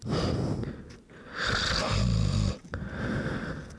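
A man snoring while lying on his back: one loud, buzzing snore on the in-breath in the middle, between quieter out-breaths.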